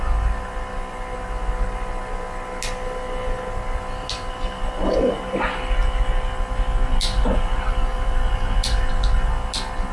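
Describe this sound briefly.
Scattered sharp clicks of fingers and nails prying at a small plastic eyeshadow compact that won't open, over a steady electrical hum.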